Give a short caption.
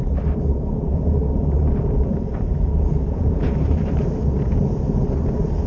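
Steady wind rumble on a bicycle's handlebar-camera microphone while riding, with the hiss of tyres and traffic on a wet road and a few short knocks.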